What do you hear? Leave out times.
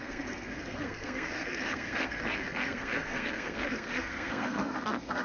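A huge flock of domestic ducks quacking all at once in a dense, continuous din.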